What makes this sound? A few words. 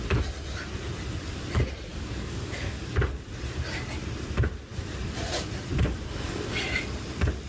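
footsteps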